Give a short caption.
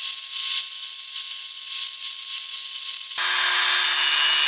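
Combination belt and disc sander running, with a wooden block pressed against the spinning sanding disc: a steady motor hum under the harsh rasp of abrasive grinding wood.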